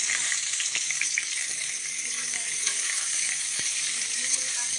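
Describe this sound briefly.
Boiled potato chunks dropped into hot oil in a metal kadai.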